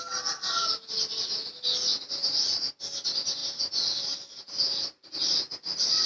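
Swiftlet calls from an edited lure recording used to attract swiftlets to a nesting house: a dense, high-pitched buzzing chatter of trills, broken by short gaps about every one to two seconds.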